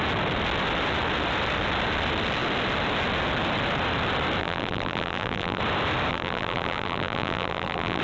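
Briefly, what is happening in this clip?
Loud, steady hiss with no distinct tone or rhythm, heard on the onboard audio of a flying RC FPV model aircraft.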